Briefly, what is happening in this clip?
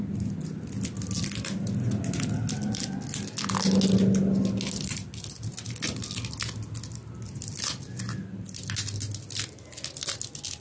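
Plastic lollipop wrapper crinkling and tearing as it is peeled off by hand, in irregular sharp crackles with short pauses.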